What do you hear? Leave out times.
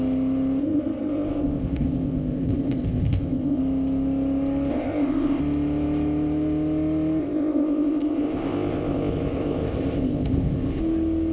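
The V8 engine of a 1971 Ford XY Falcon GT replica rally car, heard from inside the cabin as it runs hard.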